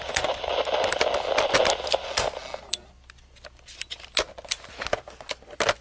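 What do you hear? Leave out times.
Vintage FM/AM radio-cassette recorder hissing with static between stations, peppered with crackles and clicks.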